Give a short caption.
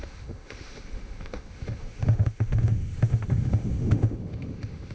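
Mountain bike descending rocky forest singletrack: tyres rumbling over dirt, roots and rocks, with the bike clattering and rattling on the rough ground and wind on the microphone.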